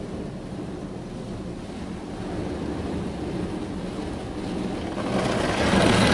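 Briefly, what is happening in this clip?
Water jets of a PDQ ProTouch automatic car wash spraying the truck, heard from inside the cab.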